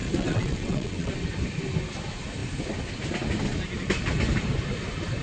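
An express passenger train running at speed, heard from on board: a steady low rumble with the wheels clattering over rail joints. There is a sharp clank about three and a half seconds in.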